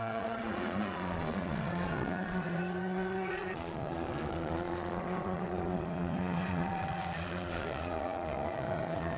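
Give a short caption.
Endurance race cars, sports prototypes and GT cars, passing one after another at speed. Their engines rise and fall in pitch as each car accelerates, changes gear and goes by.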